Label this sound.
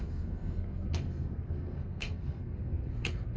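ticking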